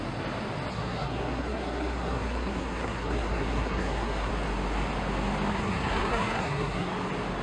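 Steady city street traffic noise with a low hum, swelling a little about six seconds in, and a single sharp click near the end.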